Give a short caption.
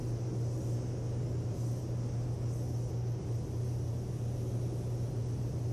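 Automotive paint spray booth's ventilation fans running with a steady low hum.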